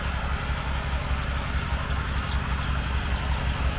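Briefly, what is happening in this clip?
An engine running steadily with a low hum, slowly growing louder, with a rising hiss above it.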